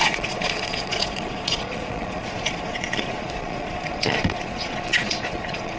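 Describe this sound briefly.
Close-miked eating sounds: chewing and biting into fried chicken and rolls eaten by hand.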